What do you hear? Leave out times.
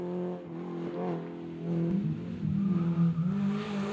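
Rally cars (Renault Clios and a Citroën Saxo) taking a tight bend one after another, engines revving hard, the pitch climbing and dropping repeatedly with lifts and gear changes.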